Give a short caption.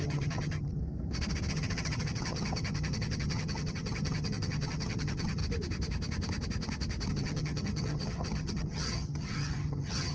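Wind buffeting the camera microphone.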